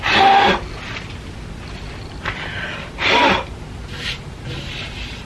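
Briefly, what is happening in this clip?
Short rubbing and scraping sounds of hands handling wood and metal on a band saw table, with no motor running.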